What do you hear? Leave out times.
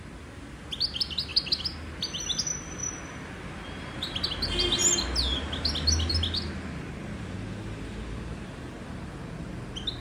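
Canary chirping in short scattered bursts of high notes.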